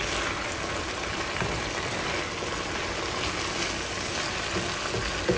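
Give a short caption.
Meat strips and bell peppers sizzling in hot oil in a frying pan, stirred with a plastic spatula that scrapes and taps now and then against the pan.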